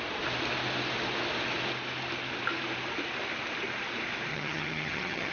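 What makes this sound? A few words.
pool waterfall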